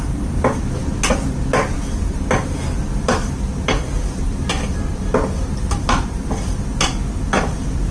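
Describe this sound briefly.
Wooden spatula stirring cashew nuts frying in ghee in a frying pan.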